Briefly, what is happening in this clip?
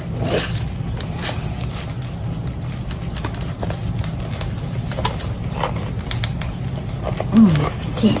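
Rustling, crinkling and small scrapes of artificial floral sprigs and dried moss as a wired floral stem is worked down into styrofoam, in scattered short clicks.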